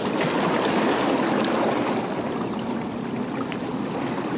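Small sea waves washing and lapping against the rocks of a stone breakwater, a steady rushing that swells slightly about a second in.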